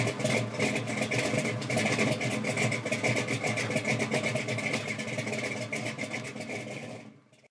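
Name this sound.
engine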